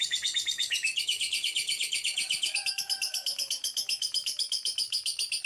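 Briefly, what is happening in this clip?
Lovebird singing its long 'ngekek' chatter.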